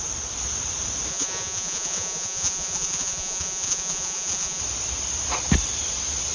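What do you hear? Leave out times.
Steady, high-pitched chorus of insects singing from the trees.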